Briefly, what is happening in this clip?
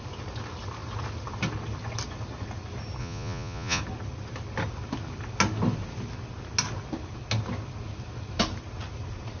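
Salted water boiling in a wide pan with napa cabbage leaves blanching in it, and several sharp clicks of metal tongs knocking against the pan as the leaves are turned.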